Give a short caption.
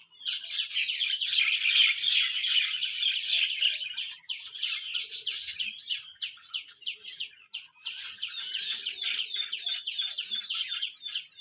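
Many small birds chirping and twittering together in dense, rapid calls, with a few brief lulls.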